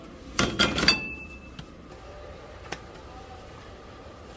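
Metal baking molds and tray clattering at an egg-bread stall: a quick cluster of sharp clanks about half a second in, one leaving a short metallic ring, then a single light tick near the three-second mark.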